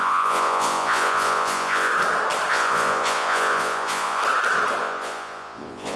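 Jump rope skipping: a speed rope slapping a rubber floor mat and feet landing, in a steady rhythm with a whoosh swelling on each turn.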